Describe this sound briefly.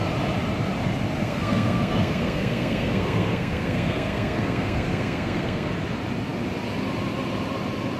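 Atlantic surf breaking over a rocky, boulder-strewn shore.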